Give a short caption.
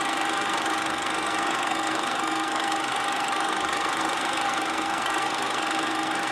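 Standard 8 cine projector running: a steady mechanical whirr with a constant motor hum.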